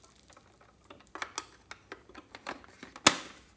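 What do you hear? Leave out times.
A hollow plastic pony-shaped toy case being handled, its hinged lid opened and shut.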